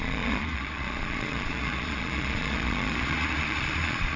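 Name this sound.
dirt bike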